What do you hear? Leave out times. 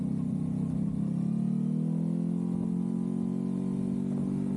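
Aprilia RS660's parallel-twin engine through a Mivv Delta Race exhaust, pulling through the gears in city riding.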